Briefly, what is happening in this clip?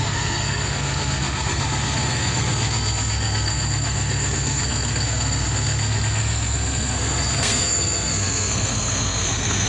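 Diesel locomotives of a goods train approaching and passing close by, their engines giving a steady low rumble that grows slowly louder.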